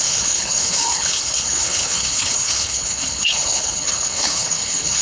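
A steady high insect drone in the background. About three seconds in comes a short high squeak with a sharp click, and a second click follows about a second later.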